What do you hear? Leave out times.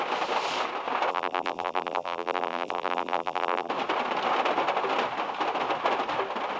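Heavy rain drumming steadily on the metal roof of a Volkswagen Beetle, heard from inside the car as a dense, even hiss.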